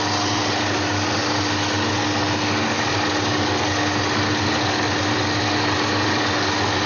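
Jet 22-44 oscillating drum sander running with its feed conveyor, its motor giving a steady hum while a strip of wood passes under the sanding drum. The sanding adds a steady hiss that stops near the end as the board comes out the far side.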